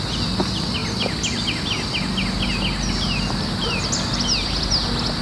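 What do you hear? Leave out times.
Summer park ambience: a steady high-pitched insect buzz, with birds chirping and giving quick trills now and then, over a faint low rumble.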